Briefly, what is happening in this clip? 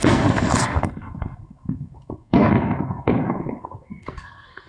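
Consumer fireworks going off in the street: a string of sharp bangs at uneven intervals.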